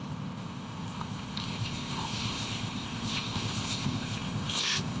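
Soft sounds of people eating by hand from plastic plates over a quiet steady outdoor background, with a brief louder scrape about five seconds in and a couple of small clicks just after.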